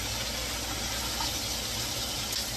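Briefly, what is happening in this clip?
Wooden spoon stirring ground beef with onion and garlic in a skillet, with a few sharp knocks of the spoon against the pan over a steady low hum.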